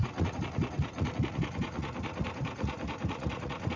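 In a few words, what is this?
boat engine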